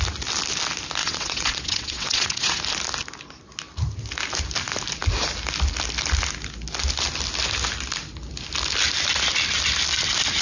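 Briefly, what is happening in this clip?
Rustling and crinkling handling noise from a plush fish toy's fabric shell being worked in the hands.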